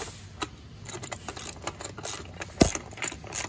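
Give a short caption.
Hand wrenches clinking and scraping against the bolts of a stainless steel transducer mount as they are tightened, in an uneven string of small metallic clicks.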